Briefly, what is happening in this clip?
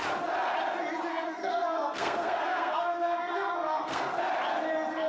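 A large crowd of men chanting a Shia mourning lament (latmiya) together.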